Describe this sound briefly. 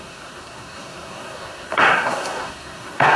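Three-strand rope being worked by hand with a metal splicing spike: short scrapes and rustles of the strands.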